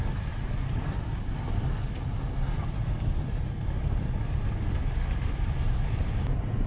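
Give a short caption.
Toyota Tundra pickup driving on a back road: a steady low engine and road drone heard from inside the cab. After a sudden drop.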